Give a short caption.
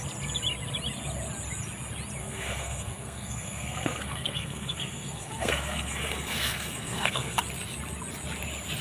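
Muddy water sloshing as a water buffalo shifts and gets up in a shallow mud wallow, over a steady outdoor background.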